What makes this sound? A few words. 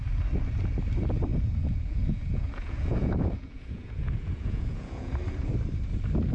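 wind noise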